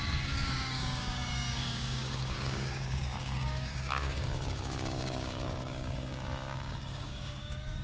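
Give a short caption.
Engine of a radio-controlled model aircraft flying overhead, its whine rising and falling in pitch as it passes and changes throttle, over a steady low hum.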